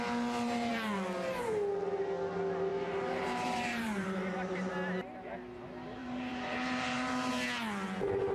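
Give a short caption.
Racing motorcycles passing at full speed one after another, high-revving engines each dropping sharply in pitch as the bike goes by, about six passes in all.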